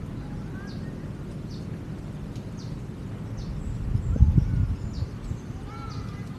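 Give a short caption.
Beach ambience: a steady low rush of wind.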